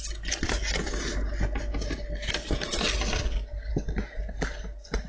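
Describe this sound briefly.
Stiff cardstock handled by hand: irregular small clicks, taps and rustles as taped card pieces are pressed, flexed and slid against each other.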